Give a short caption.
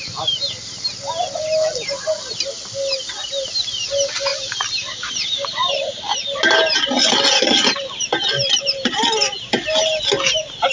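Domestic chickens clucking in short repeated calls, with small birds chirping high in the background.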